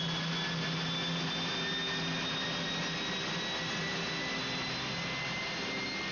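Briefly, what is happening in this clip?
Jet turbine running loud.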